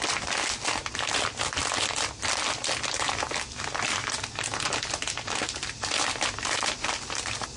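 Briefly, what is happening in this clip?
Plastic bag of fresh jjolmyeon noodles crinkling as hands squeeze and knead it to loosen the clumped noodles inside. Irregular crinkling.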